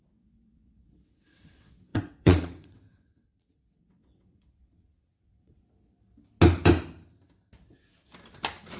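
Hammer striking a centre punch on the Land Rover Defender's metal bulkhead, marking the cut-out before it is cut: two sharp metallic strikes about two seconds in, two more about six and a half seconds in, then a few lighter knocks near the end.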